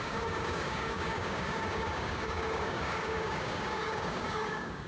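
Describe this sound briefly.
Class 360 electric multiple unit (Siemens Desiro) passing on the near track.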